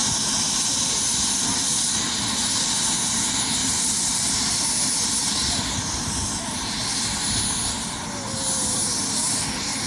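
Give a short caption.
Helicopter running on the ground, its engine and rotor making a steady, loud noise with a faint high whine, while it sits waiting before lift-off.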